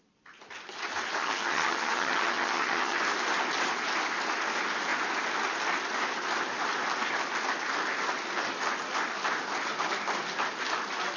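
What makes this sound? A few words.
applause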